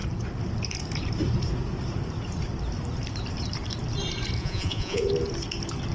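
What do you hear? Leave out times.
Muscovy ducklings and chickens drinking and dabbling at a water trough: scattered drips and small splashes, with a few short bird calls now and then.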